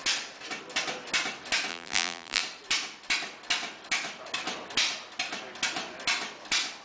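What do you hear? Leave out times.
Reproduction 1883 Daimler hot-tube-ignition gasoline engine running.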